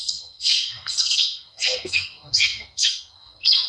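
A series of short, high-pitched squealing animal calls, about eight in four seconds, each sweeping downward and getting louder toward the end. A steady high drone runs underneath.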